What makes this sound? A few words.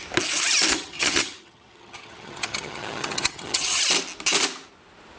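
cordless drill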